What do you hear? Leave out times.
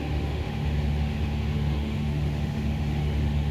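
The four-cylinder Lycoming engine and propeller of a Piper PA-28-181 Cherokee Archer II running steadily, heard from inside the cabin as a loud, even drone.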